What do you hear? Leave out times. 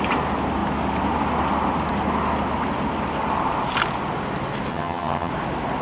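Outdoor ambience: a steady low hiss.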